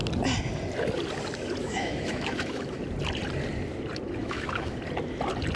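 Loch water lapping and sloshing in the shallows around a small dog being washed, with a few small splashes.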